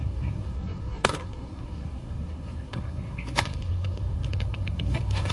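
Outdoor ambience with a steady low rumble and two sharp clicks, then a quick run of clicks and rustles near the end as a blue jay lands on the wooden seed tray and picks through the loose seed.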